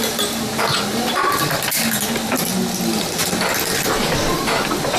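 Workshop ambience: scattered small clicks and taps from hand tools and materials at fly-tying benches, at irregular times, over a faint low hum that comes and goes.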